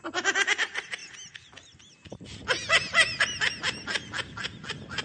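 A person laughing in quick repeated pulses, in two bouts: a short one at the start, then a longer one from about two and a half seconds in that trails off.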